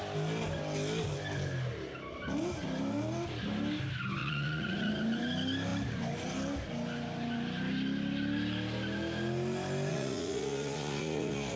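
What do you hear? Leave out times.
A 2010 Camaro SS's 6.2 L LS3 V8, breathing through long-tube headers and an MBRP exhaust, revving hard during donuts while its rear tyres squeal and skid.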